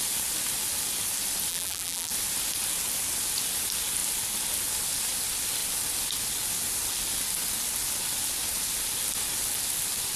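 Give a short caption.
Apple fritters sizzling in hot vegetable oil in a frying pan: a steady high hiss with scattered small pops and crackles.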